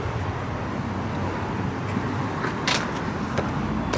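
Steady street background noise with a low hum from road traffic, and a sharp click about three seconds in.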